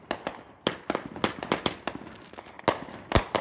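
A Brothers 'Old Ironsides' 350-gram consumer firework cake firing: an irregular rapid run of sharp bangs, a dozen or more, as its shots launch and burst overhead. The heaviest, deepest boom comes about three and a half seconds in.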